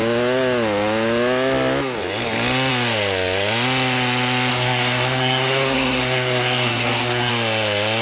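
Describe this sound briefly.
Holzfforma G660 two-stroke chainsaw with a 36-inch bar running at full throttle while cutting through a log.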